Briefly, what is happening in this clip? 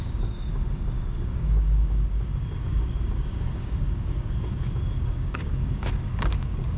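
A steady low rumble.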